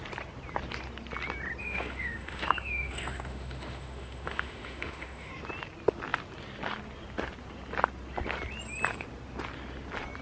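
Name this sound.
footsteps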